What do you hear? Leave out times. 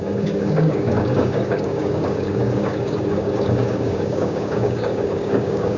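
LG F10A8HDS5 front-loading washing machine with water rushing in its drum over a steady hum.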